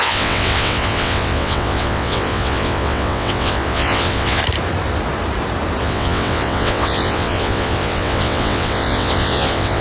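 Cordless hedge trimmer running briefly and stopping a moment in, its battery running low. Then a steady background of insects, with a few small clicks and rustles as the vines are handled.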